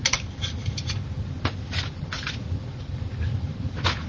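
A few light clicks and taps, as of things handled and set down on a work table, over a steady low rumble.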